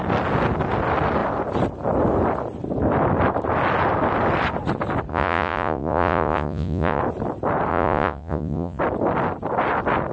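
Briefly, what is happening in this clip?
Wind buffeting the microphone of a handheld action camera, mixed with a snowboard rushing through deep powder snow.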